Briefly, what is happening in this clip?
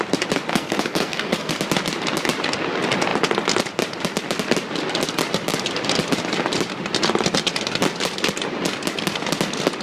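Aerial fireworks shells bursting in quick succession.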